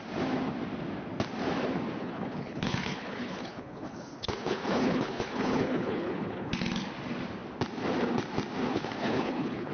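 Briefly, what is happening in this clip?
Firework cake (battery) firing.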